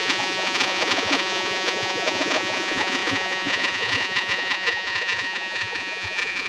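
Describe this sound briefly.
Beyer-Garratt AD60 articulated steam locomotive No. 6029 hauling a passenger train past.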